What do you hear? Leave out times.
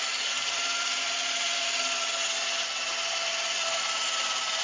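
Robot 2001 toy robot's electric gear motors running with a steady grinding whine.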